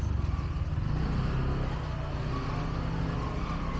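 A motor vehicle engine running steadily close by, with outdoor street noise.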